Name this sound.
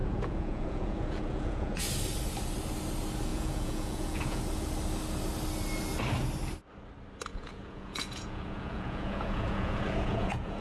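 air blow gun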